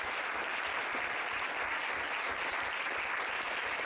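Loud, steady applause from a roomful of people clapping.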